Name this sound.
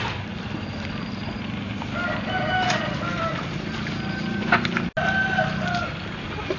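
rooster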